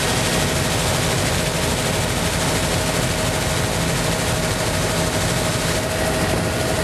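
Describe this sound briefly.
Helicopter engine and rotor noise heard from aboard the helicopter: a loud, steady running noise with a constant whine over a low hum.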